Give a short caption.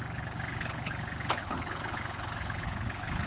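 Kubota GL21 compact tractor's three-cylinder diesel engine running as the tractor drives around.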